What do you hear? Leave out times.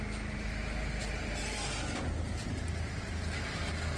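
Diesel engine of a Hitachi ZW50 compact wheel loader running steadily, heard from its cab.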